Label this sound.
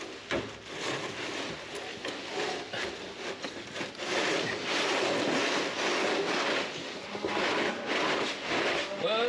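conveyor belt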